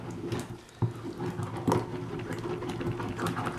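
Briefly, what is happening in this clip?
A pestle stirring and pressing a thick paste of tahini, garlic and salt in a mortar. It makes wet, sticky squelching with irregular knocks of the pestle against the bowl, over a steady low hum.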